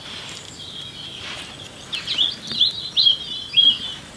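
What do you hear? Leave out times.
A hatchet splitting kindling on a wooden chopping stump: a run of sharp knocks and wood cracks.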